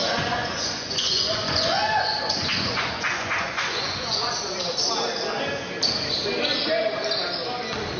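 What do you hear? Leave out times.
Live basketball game sound in a gym: a basketball bouncing on the hardwood floor under a steady mix of voices from players and spectators, echoing in the large hall.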